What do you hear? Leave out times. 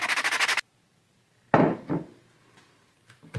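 Fine-grit sandpaper rubbed by hand over a small laser-cut cherry wood ornament.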